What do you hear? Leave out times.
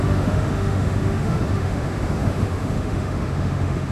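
Royal Enfield Continental GT 650's parallel-twin engine running at high cruising speed amid heavy wind rush.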